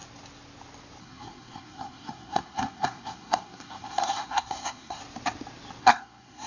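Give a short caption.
Scalpel blade scraping firmly stuck leather remnants and glue off the aluminium back of a Kodak Retina IIa camera in quick, repeated strokes.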